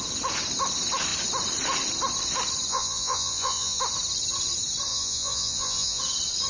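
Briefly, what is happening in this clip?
Ambient intro to a rap track: steady high cricket-like chirring.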